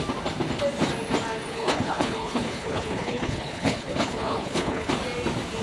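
High Speed Train (InterCity 125) Mark 3 coaches rolling past as the train arrives, wheels clattering over rail joints in a quick, uneven run of clicks, with short ringing tones mixed in.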